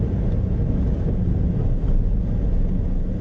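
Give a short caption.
Engine and road noise of a vehicle driving on a dirt road, heard from inside the cabin: a steady low rumble.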